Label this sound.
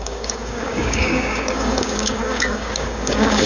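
honeybee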